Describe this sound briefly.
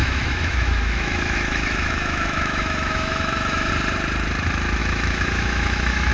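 Go-kart engine running under load while lapping, its pitch slowly rising and falling with the throttle through the corners, over a heavy deep rumble that swells and fades.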